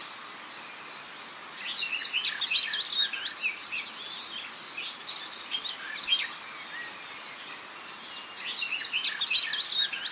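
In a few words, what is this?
songbird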